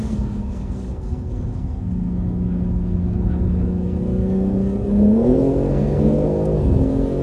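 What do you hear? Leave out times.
BMW M3 Competition's twin-turbo inline-six at speed on a race track. The engine note climbs and falls in pitch, with several abrupt jumps as it shifts gears.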